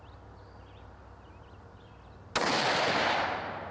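A single rifle shot from a Tikka UPR chambered in 6.5 Creedmoor, fired about two and a half seconds in; the report starts suddenly and rolls away over about a second and a half. Faint bird chirps are heard before the shot.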